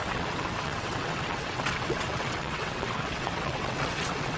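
Night-time outdoor ambience with frogs calling over an even hiss and a high steady whine, with a few faint clicks.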